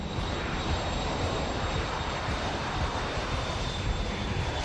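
Aircraft engines running: a steady roar with a low rumble and a thin, high steady whine over it.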